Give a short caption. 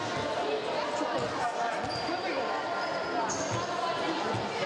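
A basketball bouncing again and again on a wooden court during play, amid players' and spectators' voices calling out, echoing in a large sports hall.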